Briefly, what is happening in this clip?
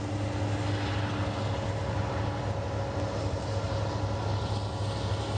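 A consist of diesel-electric freight locomotives passing close by, their engines running with a loud, steady low drone.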